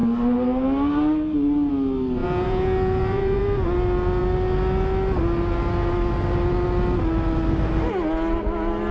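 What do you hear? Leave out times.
Kawasaki Ninja ZX-6R's inline-four engine running under throttle while riding.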